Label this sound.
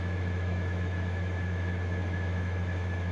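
machine hum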